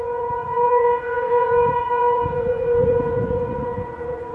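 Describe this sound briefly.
Federal Signal Model 500 electro-mechanical outdoor warning siren sounding a steady wail for a scheduled tornado-siren test.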